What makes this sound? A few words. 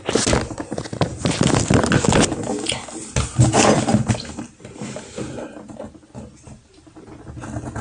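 rustling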